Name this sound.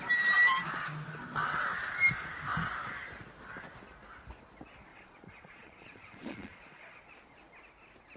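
crow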